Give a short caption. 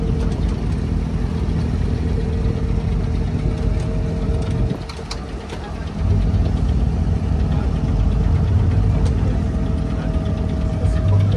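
Abra water taxi's inboard diesel engine running steadily under way.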